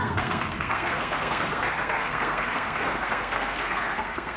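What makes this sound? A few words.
board break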